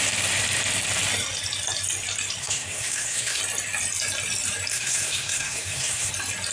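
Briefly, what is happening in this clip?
Oil sizzling steadily in a cast-iron skillet under raw potato slices, with a few short knocks and scrapes from spooning and stirring.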